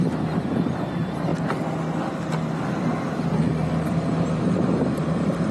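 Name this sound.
car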